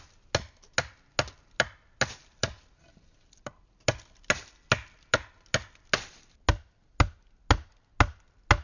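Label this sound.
chopping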